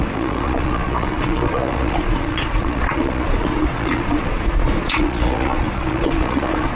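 A person chewing a mouthful of rice and pork binagoongan with the mouth closed, close to the microphone: soft wet smacks and sharp mouth clicks at irregular intervals.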